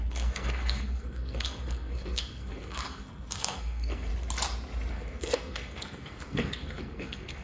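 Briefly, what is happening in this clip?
Two people eating popcorn by the handful, crunching and chewing it in many short, irregular crisp crunches.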